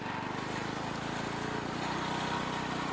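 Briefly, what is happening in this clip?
Small garden tractor's engine running steadily while the tractor is being driven, loud and close.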